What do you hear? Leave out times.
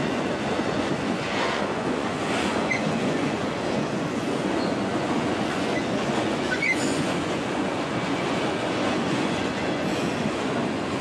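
Freight train of enclosed autorack cars rolling past close by: a steady rumble of steel wheels on the rails, with a few brief high squeaks now and then.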